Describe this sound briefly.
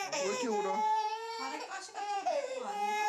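A baby girl of about one year crying hard: about six long, high wails with short catching breaths between them. It is a cry of pain; the adults are asking where it hurts.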